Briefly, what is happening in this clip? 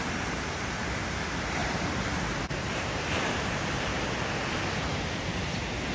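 Ocean surf breaking and washing ashore as a steady rush of noise, with wind buffeting the microphone.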